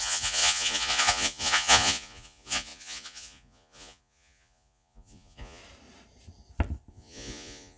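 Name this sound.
card pack wrapper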